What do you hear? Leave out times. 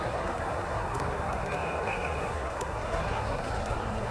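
Wooden spoon stirring coffee in a wooden kuksa cup, a few faint light knocks over a steady even hiss.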